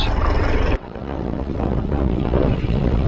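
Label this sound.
vehicle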